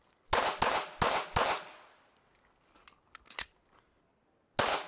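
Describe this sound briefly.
Glock 17 9mm pistol fired during a timed stage run: about two dozen sharp shots in quick pairs and strings of three or four.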